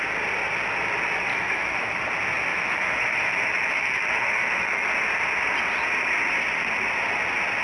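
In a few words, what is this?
ambient noise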